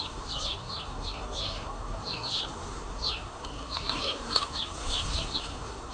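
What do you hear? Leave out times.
Small birds chirping outside in a steady run of short, high chirps in little clusters, faint against a low background hum, with a couple of soft clicks.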